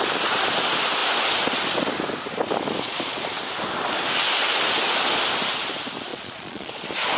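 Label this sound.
ocean surf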